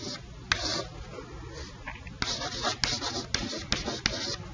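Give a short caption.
Chalk writing on a chalkboard: faint scratchy strokes and small taps of the chalk, coming in short spurts with pauses as words are written and underlined.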